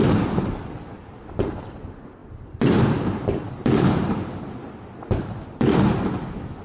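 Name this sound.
firework cake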